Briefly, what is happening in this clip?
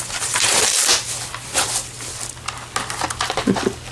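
Clear plastic bag crinkling in irregular bursts as it is handled, with a few light clicks.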